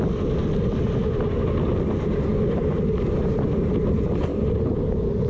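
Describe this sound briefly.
Steady wind rushing over the microphone of a camera mounted on a mountain bike rolling fast along a dirt singletrack, mixed with the rumble of the tyres on the trail.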